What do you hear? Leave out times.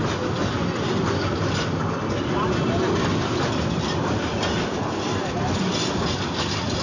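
Bangladesh Railway passenger coaches rolling past close by at speed: a steady loud rumble with the wheels clattering on the rails throughout.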